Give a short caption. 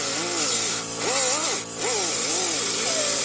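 Pneumatic air cutoff saw cutting through aluminum siding, its whine rising and falling in pitch as it slows in the cut and picks up again, over a steady high hiss.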